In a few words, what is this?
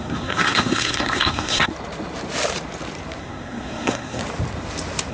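pouring liquid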